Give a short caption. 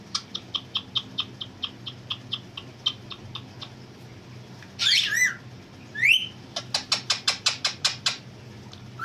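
Rose-ringed parakeet (Indian ringneck) calling in several loud bursts of arching, squawky calls that mimic a cat's meow, with short rising whistles and runs of rapid clicking chatter between them.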